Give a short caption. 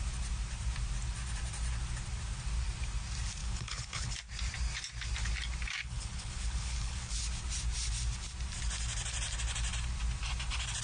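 Colored pencil shading on sketchbook paper.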